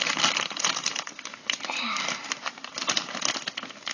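Clear plastic bag crinkling as it is handled by hand: a rapid, irregular run of small crackles.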